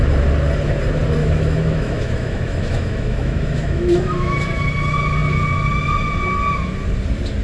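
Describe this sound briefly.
Steady low rumble of vehicle traffic.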